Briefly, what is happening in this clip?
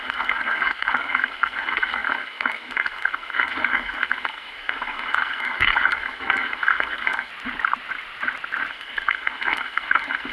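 Paddle strokes and water splashing and gurgling around an inflatable stand-up paddleboard, a dense run of small splashes and clicks that goes on steadily.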